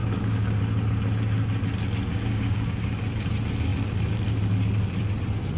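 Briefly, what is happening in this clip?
Engine of a first-generation Chevrolet Camaro drag car running at low speed as it rolls past and away.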